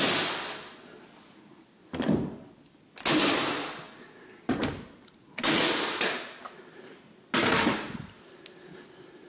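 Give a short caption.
Milwaukee cordless nail gun driving nails into door casing.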